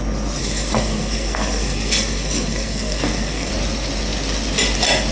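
Minced pork sizzling steadily in a little hot oil in a wok, the hiss setting in just after the meat lands, with a few light knocks of the wooden spatula against the pan, the loudest near the end.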